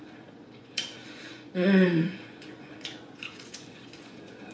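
Close-miked eating of chicken wings: scattered crisp mouth clicks and chewing, with a sharp click a little over half a second in and a short hummed "mm" about one and a half seconds in.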